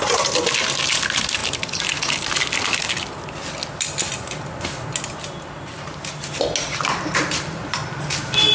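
A spoon scraping and clattering against a cooking pan for about three seconds as the cooked chicken tadka is served out of it. A few scattered clinks of utensils follow, ending in a short ringing clink.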